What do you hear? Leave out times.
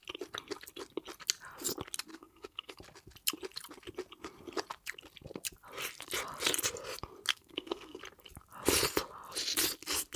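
Close-miked eating sounds of a person chewing fufu and egusi soup: wet chewing and mouth smacks.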